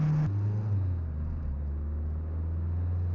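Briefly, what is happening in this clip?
JTD turbodiesel engine heard from inside the car.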